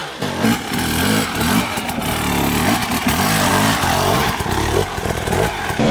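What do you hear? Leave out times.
Two-stroke enduro motorcycle engines revving under load on steep climbs, the pitch wavering rapidly up and down as the riders work the throttle.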